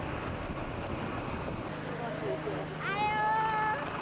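A cat meowing once about three seconds in: a single call that rises quickly and is then held level for about a second. Faint chatter and a low steady hum lie under it.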